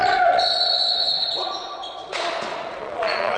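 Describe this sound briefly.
Live basketball play on a hardwood gym floor: a ball dribbling and bouncing, sneakers squeaking, and players' voices calling out, all echoing in a large, mostly empty gym.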